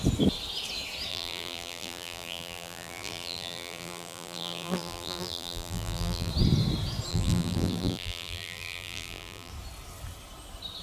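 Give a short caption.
Small birds chirping and singing in many short calls.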